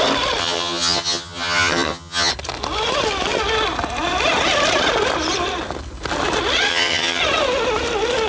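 Geared electric motor of a Traxxas TRX-4 Sport RC crawler, a Holmes Hobbies 12-turn Trailmaster Sport 550 brushed motor, whining as it drives the truck over rubble. The pitch rises and falls with the throttle, with short breaks about two seconds and six seconds in.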